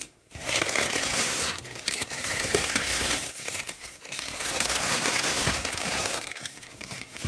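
Crumpled packing paper rustling and crinkling as hands dig through it inside a cardboard box. It starts about half a second in, with brief lulls, and eases off near the end.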